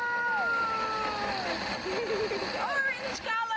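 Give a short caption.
Countertop blender running steadily, blending chopped fruit with milk and water. Over it a child makes drawn-out wordless vocal sounds that glide down in pitch several times.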